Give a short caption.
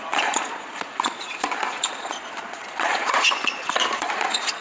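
Tennis ball struck by rackets and bouncing on a hard court during a rally.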